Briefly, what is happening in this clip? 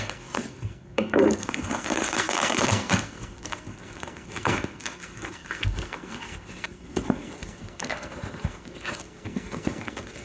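Cardboard shipping box being opened by hand: packing tape slit and torn, flaps pulled back, with scattered scrapes, clicks and crinkles.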